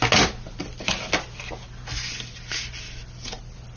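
Sheets of scrapbook cardstock being handled and laid down, rustling softly. A sharp click about a third of a second in is the loudest sound, followed by a few lighter taps.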